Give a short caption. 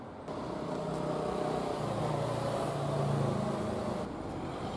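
Street traffic noise with passing cars.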